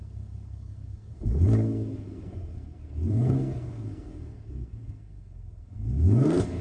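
2008 Audi TT 3.2 Quattro's V6 through a non-resonated Milltek cat-back exhaust, idling and revved three times, each rev rising in pitch and dropping back to idle; the third rev is the longest.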